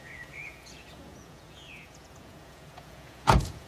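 A car door shutting once: a single heavy thump about three and a half seconds in, after a few faint high chirps.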